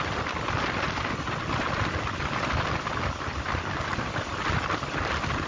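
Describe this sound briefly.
Steady rush of a moving passenger train heard from an open carriage window: wheels running on the rails with wind buffeting the microphone.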